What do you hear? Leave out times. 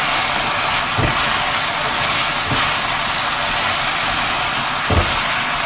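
Fried cutlassfish pieces being tossed through sizzling red chili-paste sauce in a pan. A steady sizzle runs under repeated scrapes and clicks of a metal spoon and a silicone spatula against the pan.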